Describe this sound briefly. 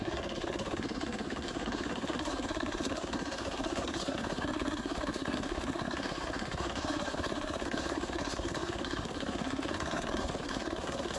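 Diesel walk-behind tractor's single-cylinder engine running with a rapid, even beat.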